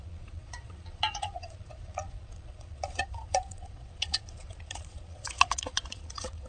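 Canned chunky soup being poured from a tin can into a steel canteen cup: scattered light metallic clicks and short clinks that ring briefly as the can's rim knocks against the cup, with soft wet glops of soup.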